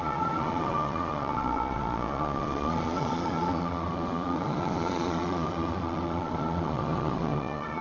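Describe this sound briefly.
Ambulance two-tone sirens alternating between a high and a low note, heard over city traffic as emergency ambulances drive past.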